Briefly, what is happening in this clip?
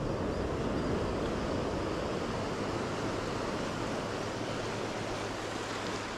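Shallow surf washing in and breaking around the angler's legs.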